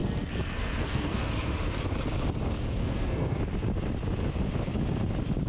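Steady wind rush buffeting the microphone of a camera on a moving motorcycle at road speed, over a low rumble of engine and tyres.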